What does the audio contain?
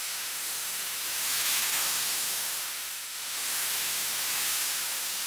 Sound of sand friction.
This is a mono seamless loop.